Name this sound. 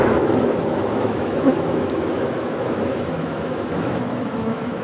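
honey bees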